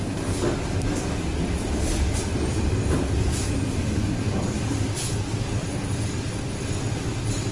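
Inside an ED4MK electric multiple-unit carriage on the move: a steady low rumble of wheels on rails and running gear, with a few brief high-pitched squeaks from the wheels and track.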